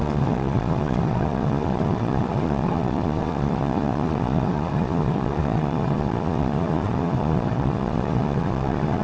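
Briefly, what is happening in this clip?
Steady cabin noise inside a Boeing 717 airliner in flight: rushing airflow over a steady low hum from its two tail-mounted Rolls-Royce BR715 turbofan engines.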